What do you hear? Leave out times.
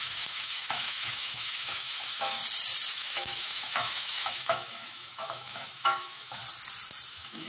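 Cumin seeds and chopped ginger sizzling in hot oil in a stainless steel pan, stirred with a wooden spatula that scrapes and taps against the pan.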